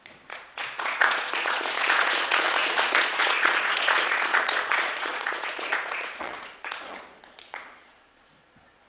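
Audience applauding in a theatre, starting about a second in, swelling, then dying away after about seven seconds.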